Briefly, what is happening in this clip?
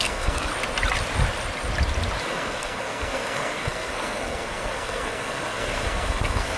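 Shallow river water with a steady rush, and now and then short splashes of someone wading or working in the water.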